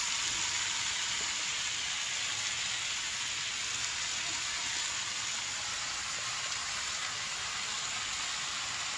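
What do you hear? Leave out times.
Chopped karmi saag (water spinach) being stir-fried in a metal kadai with a metal spatula: a steady frying sizzle as the freshly added greens hit the hot oil and onions, with a few light taps of the spatula against the pan.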